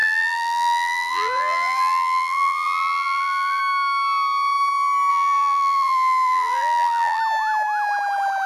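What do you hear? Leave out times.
Loud fire truck sirens.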